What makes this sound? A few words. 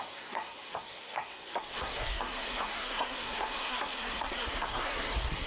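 knocking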